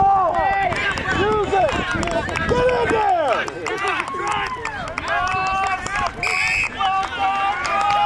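Overlapping shouting voices from the players in a rugby ruck. About six and a half seconds in, one short referee's whistle blast cuts through.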